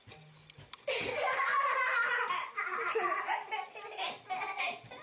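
A young girl laughing, breaking into loud, sustained belly laughter about half a second in.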